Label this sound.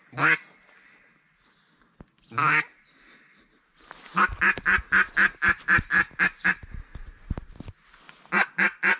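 duck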